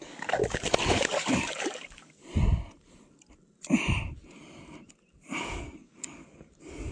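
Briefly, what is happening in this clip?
Water splashing and sloshing as a small Murray cod is dipped and swished in the shallows by hand. The splashes come in a series of short bursts.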